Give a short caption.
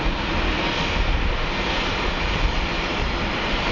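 Airbus A320 jet engines: a steady rushing noise.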